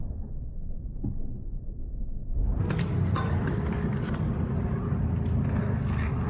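BMX bike riding on a concrete skatepark: a steady low rumble of the tyres rolling, turning brighter and hissier about two and a half seconds in, with a few sharp knocks from the bike landing.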